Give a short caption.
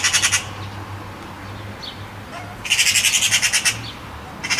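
Eurasian magpie chattering.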